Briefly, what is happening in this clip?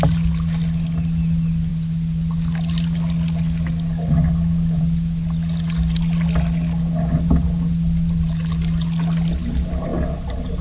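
Canoe being paddled: paddle strokes in the water and occasional knocks of the paddle against the clear plastic hull.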